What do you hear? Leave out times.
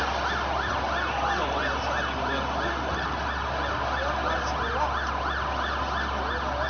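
Fire engine siren in a fast yelp.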